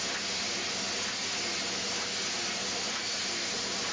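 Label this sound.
printing press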